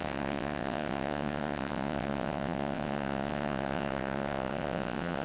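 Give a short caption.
Military helicopters flying low overhead, their rotors and turbine engines making a loud, steady noise with a low hum underneath.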